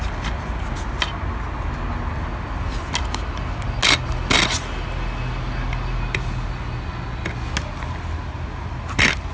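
Plastic DVD case being handled and opened, giving a few sharp plastic clicks over a low handling rumble. The loudest click comes about four seconds in, followed closely by a second, and another strong click falls near the end.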